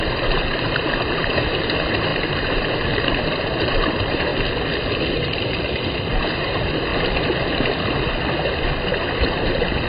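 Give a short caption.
Steady rushing noise with a few faint knocks scattered through it.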